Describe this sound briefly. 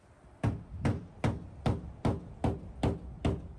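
Hammer striking the inner lip of an Acura RSX's rear fender from inside the wheel well.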